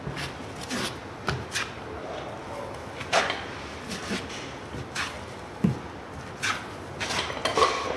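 Steel taping knife scraping and spreading joint compound over taped drywall seams in short, irregular strokes. Near the end the knife is scraped clean against the edge of a mud pan.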